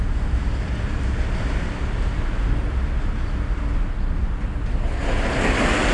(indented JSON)
{
  "title": "Oberhafen, Neukölln, Berlin - industrial ambience",
  "date": "2013-05-30 14:45:00",
  "description": "industrial ambience at Oberhafen, Neukölln, between srapyard and public cleansing service building\n(Sony PCM D50, DPA4060)",
  "latitude": "52.47",
  "longitude": "13.45",
  "altitude": "33",
  "timezone": "Europe/Berlin"
}